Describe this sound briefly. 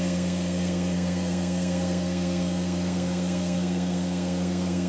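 Ditch Witch SK600 stand-on mini skid steer's engine running steadily under load while the machine drives and pushes dirt with its bucket.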